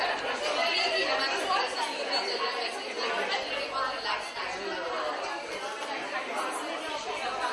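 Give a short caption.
Speech: a woman talking over background chatter from other people.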